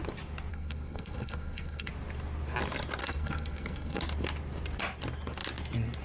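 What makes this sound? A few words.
suitcase lock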